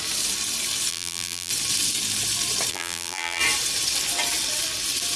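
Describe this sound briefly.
Peas cooking in an aluminium pot over a wood fire, a steady sizzle with a few clinks of a steel spoon against the pot.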